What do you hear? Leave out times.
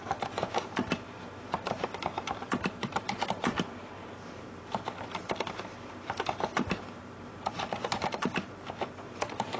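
Steady typing on a Leopold FC980M mechanical keyboard with Cherry MX Silent Red switches, whose dampened switches give muted keystrokes.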